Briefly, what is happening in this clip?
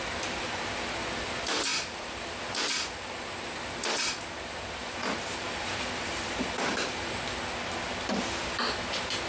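A few sharp clicks and knocks of tools being handled on the workbench.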